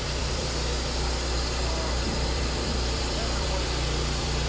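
Wood-Mizer portable band sawmill running under load, its engine droning steadily while the band blade cuts through a log and throws sawdust out the chute.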